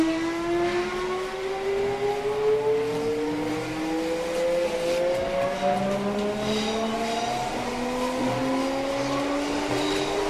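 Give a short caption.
Mitsubishi GTO-thyristor VVVF inverter and traction motors of an unrenewed Odakyu 1000 series train whining as the train accelerates from a stop: a stack of tones rising steadily in pitch.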